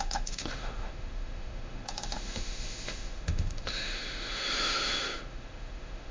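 Computer keyboard typing in two short runs of key clicks, followed by a brief rush of hiss about four seconds in.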